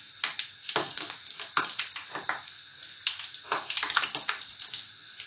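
Spring rolls deep-frying in hot oil in a pan: a steady sizzle with frequent sharp crackles and pops as the oil bubbles around the freshly added rolls.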